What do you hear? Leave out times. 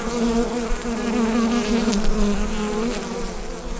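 Many honeybees at a hive buzzing together.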